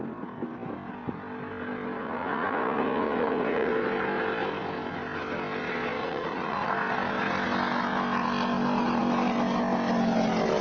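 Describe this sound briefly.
North American AT-6 Texan's radial engine and propeller on a low flyby: the engine note grows louder as the plane approaches.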